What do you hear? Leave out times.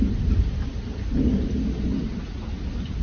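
Thunderstorm.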